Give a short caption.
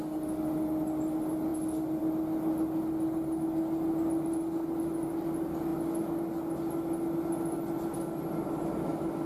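Volvo B7RLE bus driving, heard from inside the rear of the empty cabin: steady engine and road noise.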